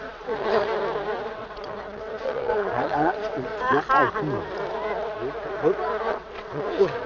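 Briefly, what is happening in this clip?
Flies buzzing over freshly butchered meat: a steady droning hum that wavers slightly in pitch.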